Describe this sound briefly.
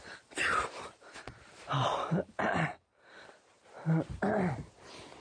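A series of short wheezy vocal sounds and moans, about six, some sliding down in pitch.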